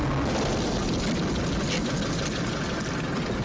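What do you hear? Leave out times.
Car running with a steady low rumble of engine and road noise.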